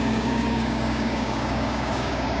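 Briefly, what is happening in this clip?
Diesel engine of a Western Star hi-rail grapple truck running steadily close by, a constant low drone.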